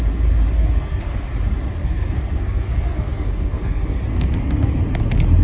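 Low rumble of a car's engine and tyres heard from inside the cabin while driving slowly, growing louder near the end, with a few light clicks.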